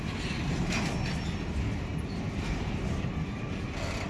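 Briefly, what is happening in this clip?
Diesel-shunted container freight train rolling slowly past.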